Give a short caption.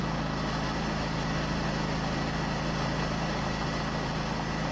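Riding lawn mower engine running steadily while it drives, a constant low hum.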